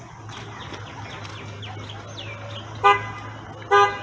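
A vehicle horn gives two short toots less than a second apart, near the end. Faint high chirps that fall in pitch come before them.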